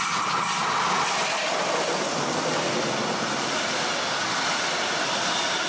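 Electric-locomotive-hauled train of double-deck passenger coaches passing close at speed: the loud, continuous rush and rumble of steel wheels on rail. A steady whine is heard in the first second or so as the locomotive goes by, and the sound starts to fade at the very end as the last coaches draw away.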